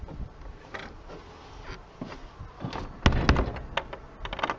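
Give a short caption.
Knocks and thuds on a wooden shed door.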